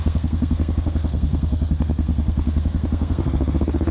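Honda XR650L's single-cylinder four-stroke engine running at low revs, an even thumping of about twelve beats a second; near the end the revs pick up and it gets louder.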